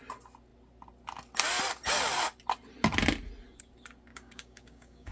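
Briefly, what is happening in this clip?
Milwaukee cordless impact driver run in short trigger pulls, its motor spinning up and down.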